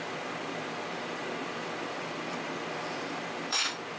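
Steady hum of a Ninja Foodi's fan running while it roasts, with a single sharp clink of a spoon on kitchenware near the end.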